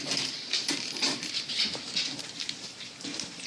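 Prairie dog chewing a carrot, with faint, irregular crunches.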